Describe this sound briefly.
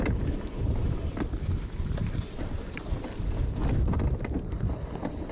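Gravel bike rolling fast along a dirt singletrack: knobby tyres rumbling over the dirt, with frequent clicks and rattles from the bike over bumps, and wind buffeting the microphone.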